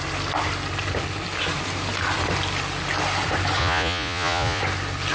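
Minced beef and chopped onions sizzling in a non-stick frying pan while a spatula stirs through them, with scattered short scrapes and clicks of the spatula on the pan.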